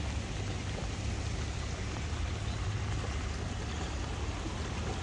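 Shallow floodwater running across a footpath and grass verge: a steady rushing wash of water.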